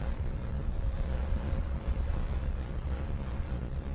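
Wind buffeting the microphone: a loud, continuous low rumble, with a faint steady hum underneath.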